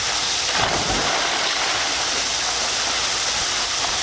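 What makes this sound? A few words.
water splashing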